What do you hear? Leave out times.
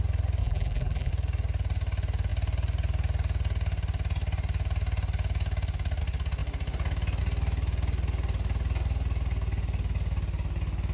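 Small tractor engine running steadily with a low, even drone while it tows a chicken coop.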